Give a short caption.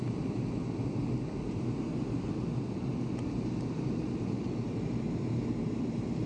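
Steady cabin noise inside a Boeing 757-200 on descent: the even drone of its Rolls-Royce RB211-535E4B engines mixed with rushing airflow, heard from a window seat. A few faint clicks are heard over it.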